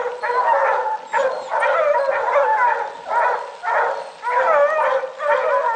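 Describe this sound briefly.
A pack of bear hounds baying at a treed bear: many overlapping barks and bawls, one after another without a break. This steady baying at one spot is the hounds' signal that the bear is up a tree.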